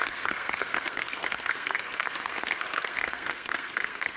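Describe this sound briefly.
Audience applauding steadily after a string orchestra's finished performance.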